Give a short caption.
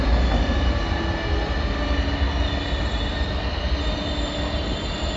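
Regional passenger train running through the station, its rumble fading steadily.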